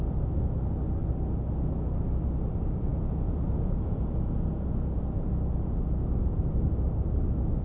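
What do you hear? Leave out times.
Steady drone of a Mercedes-Benz Actros 1848 truck's straight-six diesel engine at motorway cruising speed, with road and tyre noise, heard inside the cab.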